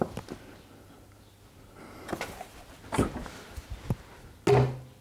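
Scattered metal clicks and knocks as a motorcycle shaft-drive final drive is worked free and lowered off the swingarm, ending in a loud knock with a short grunt near the end.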